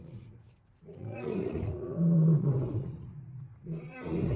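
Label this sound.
lion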